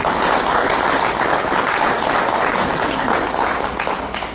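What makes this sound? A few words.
applause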